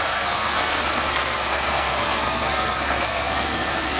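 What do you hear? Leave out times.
Ford LT9000 heavy truck's engine running as the truck drives slowly past, the engine note stepping up and down in pitch.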